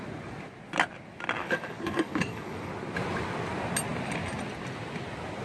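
Aluminium pressure cooker's lid being fitted and closed: a handful of sharp metal clinks and clicks in the first half. After that a steady rush of wind and surf.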